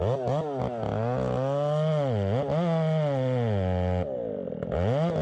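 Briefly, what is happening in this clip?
Chainsaw running at high revs throughout.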